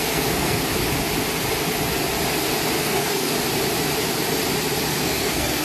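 Steady rush of falling water from a waterfall, an even roar with no breaks.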